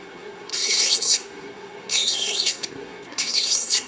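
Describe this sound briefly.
M3 spiral-flute tap being turned by hand in a tap wrench, cutting threads into a drilled hole in thin acrylic without lubricant.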